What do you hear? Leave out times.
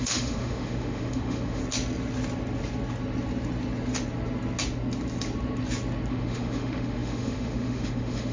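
Steady low hum with scattered sharp clicks and snips as artificial rose stems are handled. The snips sound like scissors, and the clicks come in small clusters, a few of them louder.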